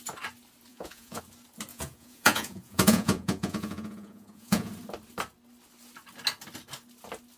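Dishes and utensils clinking and clattering, with a louder clank about three seconds in that rings on for about a second. A faint steady hum runs underneath.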